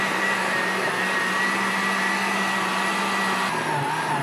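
Countertop blender running steadily, blending a wet mixture of fresh thyme, hot peppers and herbs. About three and a half seconds in, its pitch drops slightly and wavers.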